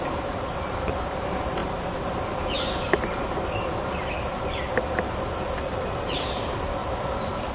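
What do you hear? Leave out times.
Insects trilling outdoors: a steady, high-pitched, rapidly pulsing trill that never stops.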